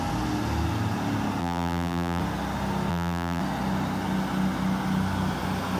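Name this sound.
diesel train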